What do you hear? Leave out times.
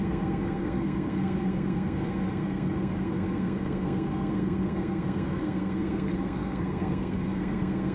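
Boeing 737-800's CFM56-7B turbofan engines running at low taxi power, heard from inside the cabin.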